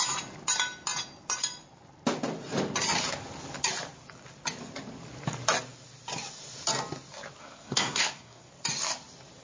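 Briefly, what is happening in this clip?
Mushrooms and vegetables sizzling loudly in a hot wok as they are stir-fried.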